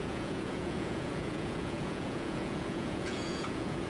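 Steady rushing noise of airflow and ventilation on a Boeing 777 flight deck in flight, with a low steady hum beneath it. A brief high tone sounds for about half a second about three seconds in.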